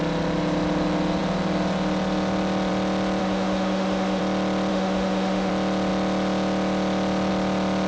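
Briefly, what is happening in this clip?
Supercharged Lamborghini Huracán V10 running loud on a chassis dyno through a custom titanium center-mount exhaust.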